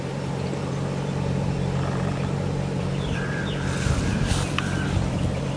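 Steady low motor hum, with a few faint short bird chirps in the second half.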